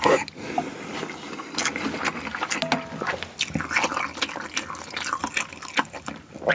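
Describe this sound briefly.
Close-miked chewing and wet mouth smacking.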